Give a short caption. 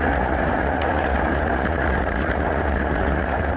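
Mountain bike tyres rolling over a gravel path, a steady rushing noise, with wind rumbling on the microphone.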